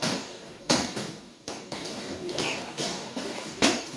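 Gloved punches and kicks landing on Thai pads and focus mitts: about eight sharp smacks at uneven intervals.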